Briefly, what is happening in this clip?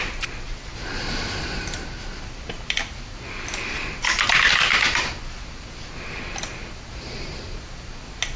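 Typing on a computer keyboard in several bursts of rapid key clicks.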